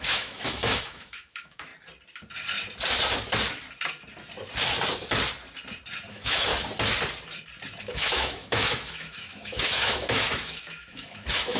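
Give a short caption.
Eight-harness floor loom being woven on.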